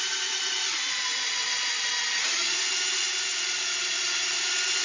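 Cordless drill with a socket running steadily at speed, turning the input shaft of a Hydro-Gear T2 hydrostatic transaxle through the nut on its cooling fan, with a steady whine. It lets off about four and a half seconds in and winds down.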